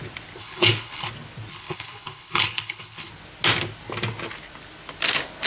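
Video tripod's leg clips and legs clicking and knocking as the legs are unclipped and spread into position: a string of separate sharp clicks and knocks, a second or so apart.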